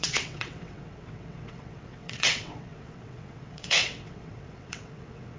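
Crab leg shells cracking as they are snapped apart by hand. There are a few small cracks early on, then two sharp, loud snaps about a second and a half apart, with a faint click after.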